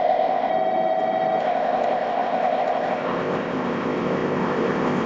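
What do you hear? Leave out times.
A JNR Class DE10 diesel-hydraulic locomotive hauling six 103-series electric cars draws into a station platform, its wheels and train running past.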